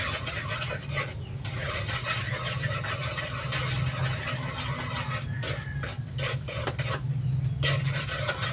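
A metal spoon stirring and scraping around a wok of melting margarine, with a steady low hum underneath and a couple of sharp ticks late on.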